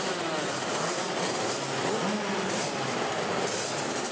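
Several small youth motocross bikes' engines running together, idling and blipping the throttle, their pitches rising and falling over one another.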